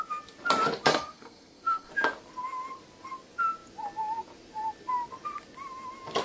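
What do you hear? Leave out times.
Clacks and knocks from a white plastic wheel toy being pecked and turned by a carrion crow, with short wavering whistle-like squeaks repeated irregularly throughout.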